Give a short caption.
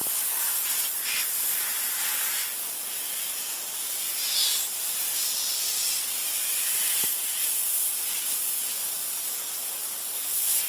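Pressure washer jet spraying water against a plastic lawn chair: a steady, thin, high hiss with small swells as the spray moves over the surface.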